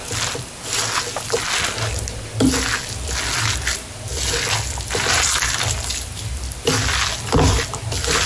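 Kofta batter of grated bottle gourd and gram flour being mixed in a bowl: soft, irregular squishing and scraping, with one sharper knock about seven seconds in.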